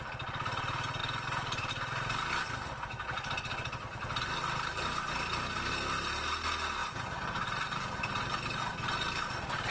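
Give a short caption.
Hero Honda Splendor's single-cylinder four-stroke engine being kick-started.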